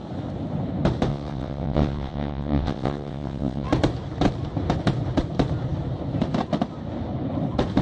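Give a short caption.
Aerial firework shells bursting in an irregular series of sharp bangs over a continuous low rumble.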